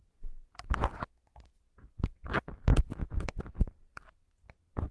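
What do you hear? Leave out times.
Needles of plastic syringes poking and scratching the foam windscreens of a Tascam DR-40X recorder's microphones: a long, irregular run of short scratches and taps, each with a dull thump.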